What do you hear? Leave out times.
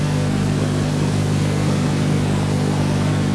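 Steady recording hiss with a low electrical hum underneath, the noise of an otherwise silent old film transfer's audio track.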